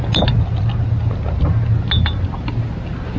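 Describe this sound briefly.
Small clicks, ticks and knocks of hands working a fishing jig's hook free from a salmon held in a landing net.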